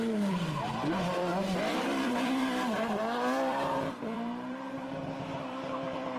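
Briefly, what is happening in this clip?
Rally car engine revving hard under acceleration, its pitch climbing and dropping with each gear change and lift as the car passes.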